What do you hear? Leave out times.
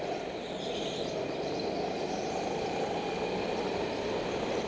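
Go-kart motor heard from the driver's seat, its pitch rising and falling in long swells as the kart speeds up and slows for the corners.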